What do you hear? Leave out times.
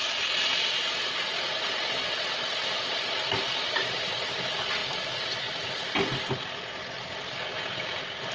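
Jalebi batter frying in hot oil in a kadhai: a steady sizzle, with a few sharp clicks or knocks.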